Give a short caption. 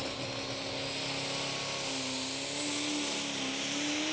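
Massey Ferguson 1150 pro stock pulling tractor's turbocharged diesel engine running flat out under load as it pulls the sled, its pitch wavering and slowly climbing as it gets louder.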